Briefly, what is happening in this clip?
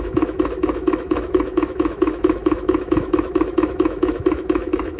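1885 Jones CS hand-crank sewing machine, restored, stitching through layered fabric: a fast, steady clatter of needle and shuttle strokes.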